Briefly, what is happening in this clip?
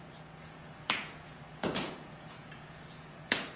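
Baseball short-hopping and smacking into a leather fielding glove.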